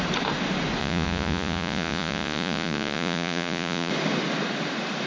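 Steady sea surf and wind on the microphone. About half a second in, a pair of scissors gives a short snip as it cuts the cuttlefish.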